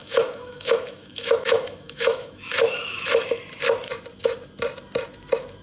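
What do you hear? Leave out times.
Kitchen knife chopping spring onion on a wooden cutting board.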